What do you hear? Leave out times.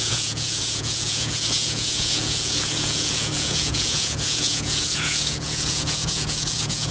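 Hand sanding a painted car hood with 400-grit sandpaper.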